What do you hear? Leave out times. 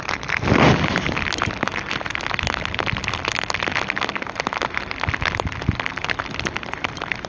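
Heavy rain, with drops ticking sharply and irregularly close to the microphone over a steady hiss.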